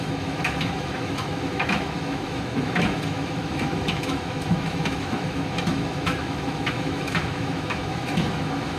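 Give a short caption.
Miele PT 5136 tumble dryer running a normal drying cycle: a steady motor and fan hum as the drum turns, with irregular clicks and knocks from the load tumbling inside the drum.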